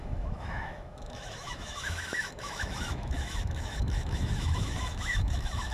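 Spinning reel working under load against a hooked paddlefish, a dense run of small mechanical clicks and scrapes.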